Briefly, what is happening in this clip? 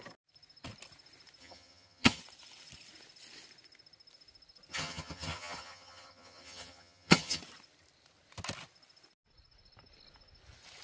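Irregular sharp knocks, like a blade or tool chopping at wood, roughly fifteen to twenty strikes with uneven gaps between them. A thin steady high-pitched tone runs underneath.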